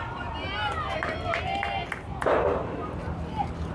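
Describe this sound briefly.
Several young girls' voices shouting and chanting over one another.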